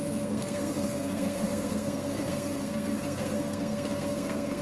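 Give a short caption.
Open-frame 3D printer printing a part: its stepper motors and fan make a steady mechanical hum with a held tone.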